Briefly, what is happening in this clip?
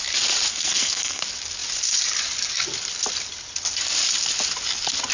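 Footsteps crunching through dry leaf litter, with sticks and twigs snapping underfoot at irregular moments.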